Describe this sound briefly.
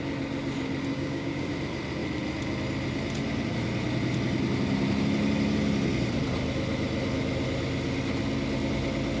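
Mercedes-Benz Citaro Facelift city bus engine idling steadily.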